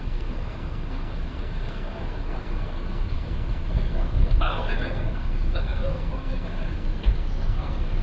THSR Chiayi Station, 太保市崙頂里 - in the station square
in the station square, Bird call, Traffic sound, Taxi driver